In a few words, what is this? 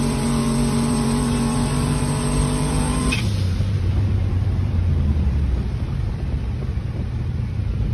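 car engine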